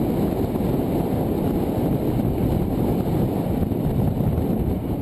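Loud, steady wind rushing over an action camera's microphone as it rides along on a moving mountain bike, mixed with the rolling noise of tyres on a concrete path.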